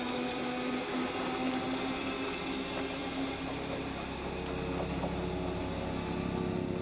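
Class 313 electric multiple unit running towards the camera, giving a steady mechanical drone with several held tones. About halfway through a deeper hum with a fine throb sets in.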